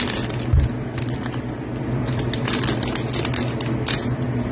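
Foil trading-card pack wrapper crinkling and crackling as it is opened and the cards are slid out. A single dull thump sounds about three-quarters of a second in.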